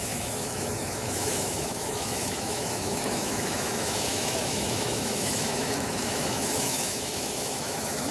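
Handheld butane gas torch burning steadily, its flame hissing as it sears a skewer of squid on a griddle.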